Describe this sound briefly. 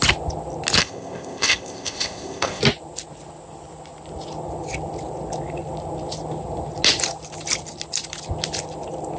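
Hands handling slime and a plastic palette tray: a long irregular run of short sharp clicks, taps and crackles from the plastic and the squeezed slime, over a steady low hum.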